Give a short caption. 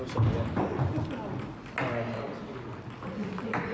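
Table tennis ball clicking off bats and the table in a series of rallies.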